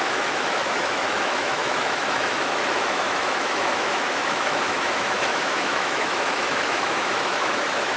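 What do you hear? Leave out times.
Shallow rocky stream rushing and splashing over small cascades between boulders: a steady, even rush of water.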